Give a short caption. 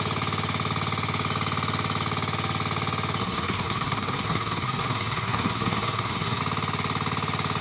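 Small engine-driven water pump running steadily at a fast, even beat, drawing water out of a dug pit through its suction pipe.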